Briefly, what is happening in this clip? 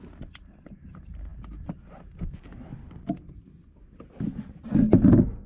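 Car battery being lowered into its floor compartment: scattered clicks and knocks of the battery case against the plastic well.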